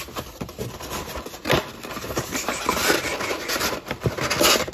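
Cardboard trading-card hobby box being handled as its display lid is folded back: scraping and rustling of card stock with a few sharp taps, one a couple of seconds in and two more near the end.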